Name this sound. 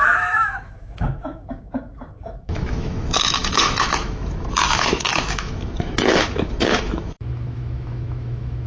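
cat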